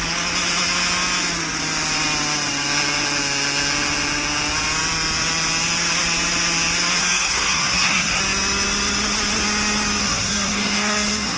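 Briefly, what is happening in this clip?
A cadet racing kart's small engine is heard close up from on board, running at speed through a lap. Its pitch climbs slowly along the straights and falls off quickly into each corner, several times over.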